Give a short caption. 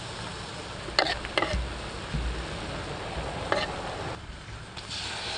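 Fish braising in sauce in a steel wok.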